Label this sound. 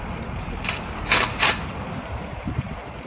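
gate hardware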